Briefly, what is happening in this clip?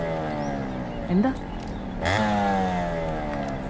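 Motorcycle engine revved again and again: its pitch jumps up with each twist of the throttle and slides back down, with sharp cracks in between.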